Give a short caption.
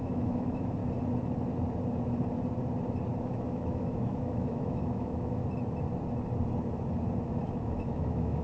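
Diesel engine and road noise of a MAZ Zubr truck crane under way, a steady low drone.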